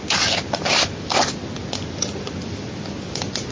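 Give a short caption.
Small plastic glitter jar's screw cap being worked open by hand: a few short scratchy rasps of the plastic.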